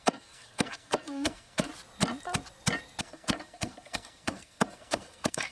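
Wooden pestle pounding red chillies in a wooden mortar: steady, sharp knocks at about three strokes a second.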